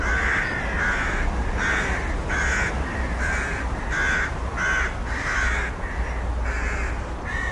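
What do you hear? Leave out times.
Rooks cawing.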